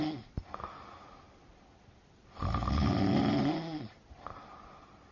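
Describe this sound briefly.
A person snoring steadily.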